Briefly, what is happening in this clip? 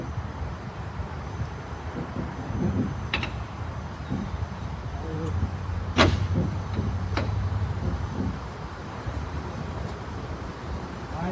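A few sharp clicks and knocks.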